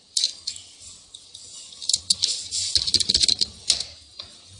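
Typing on a computer keyboard: an irregular run of quick key clicks lasting about three and a half seconds, densest near the middle.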